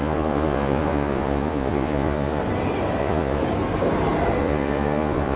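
Steady low rumbling background noise that holds at an even level, with no distinct events standing out.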